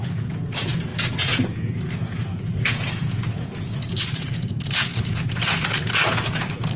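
Foil basketball-card pack crinkling and being torn open by hand, in several short bursts, the loudest near the end.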